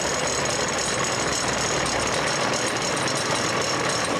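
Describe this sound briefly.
Mobile salt-mine cutting machine running its long chainsaw-like toothed blade through the salt wall: a steady mechanical grinding and rattle.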